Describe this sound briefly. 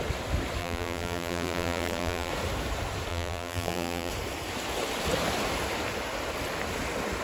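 Small waves lapping and breaking on a shallow beach at low tide, a steady wash of surf.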